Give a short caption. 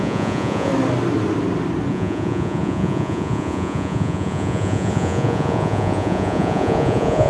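Motor vehicle running steadily along a road.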